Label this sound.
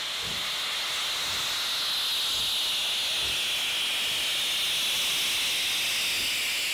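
steam locomotive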